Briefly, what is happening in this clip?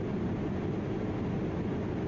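Steady, loud jet noise from a Boeing 787-8 airliner.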